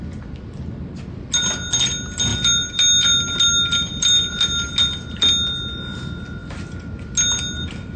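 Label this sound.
call bell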